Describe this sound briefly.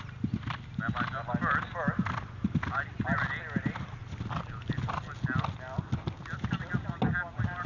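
Hoofbeats of a horse cantering over grass turf, a quick run of hoof strikes throughout.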